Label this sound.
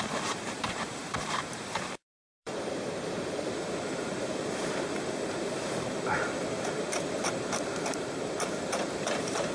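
snow, camping stove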